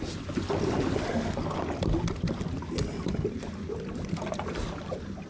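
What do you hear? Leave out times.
Scattered knocks and clicks of handling on a small fishing boat while a crappie is brought in and landed.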